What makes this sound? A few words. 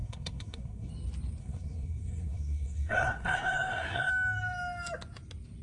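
rooster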